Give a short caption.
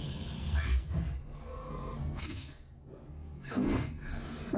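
Brother Speedio W1000Xd2 CNC machining centre running with coolant spraying.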